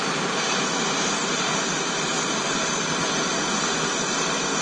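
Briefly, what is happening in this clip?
Handheld gas torch burning with a steady hiss as it heats corrosion-seized bolts on an air horn's chamber to free them.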